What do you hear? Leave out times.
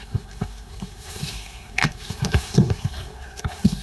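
Light, scattered taps and clicks of a glue pen and small punched card pieces being handled on a wooden tabletop.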